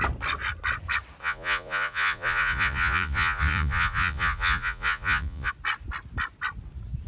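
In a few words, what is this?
duck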